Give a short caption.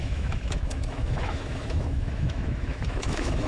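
Wind buffeting a camera microphone on a mountain bike ridden fast down rough dirt singletrack. Under it are tyre noise on dry dirt and irregular knocks and rattles from the bike over bumps.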